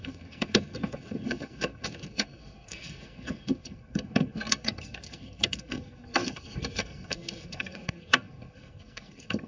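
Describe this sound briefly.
Irregular small metallic clicks and taps of a nut being worked off by hand from the windscreen wiper motor mounting and linkage, metal parts knocking against each other.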